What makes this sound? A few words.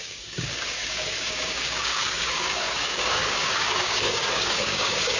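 bathtub faucet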